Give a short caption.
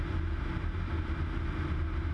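Single-engine Cessna's piston engine and propeller running steadily in flight, heard from outside the cabin with wind rushing over the microphone.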